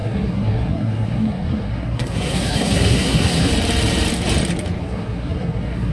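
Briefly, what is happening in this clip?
Industrial lockstitch sewing machine sewing a neckline seam: a steady motor hum.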